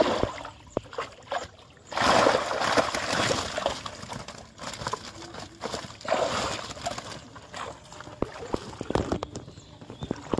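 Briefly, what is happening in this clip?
Water splashing and sloshing as large rohu and catla thrash in a cast net being hauled from a pond's edge.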